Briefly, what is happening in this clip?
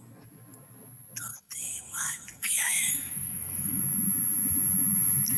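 Soft, breathy, halting speech from an elderly woman close to a microphone, in short faint fragments with pauses between.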